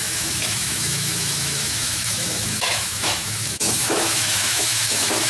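Onion-tomato masala sizzling steadily in a kadai, with a few sharp scrapes and knocks about two and a half to three and a half seconds in as a metal spatula stirs the fried potato chunks into it.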